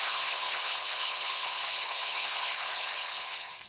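Steady fizzing hiss of a tablet dissolving in a glass of liquid, fading out near the end.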